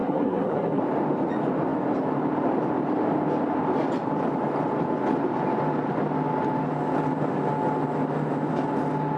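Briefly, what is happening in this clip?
Running sound heard inside a Tobu 20000 series commuter train car in motion.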